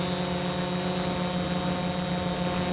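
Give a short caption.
Multirotor drone's electric motors and propellers whining steadily, heard from the camera on board.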